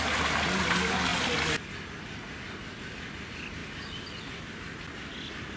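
Outdoor street noise: a louder rush with a steady low hum stops abruptly just under two seconds in, leaving a quieter, even background noise.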